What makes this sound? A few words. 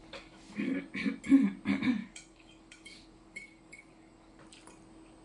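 spoon on plate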